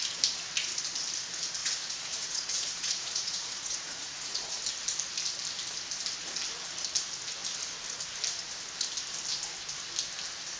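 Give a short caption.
Rain falling: a steady hiss dotted with many sharp, close drops and drips striking hard surfaces, a few noticeably louder than the rest.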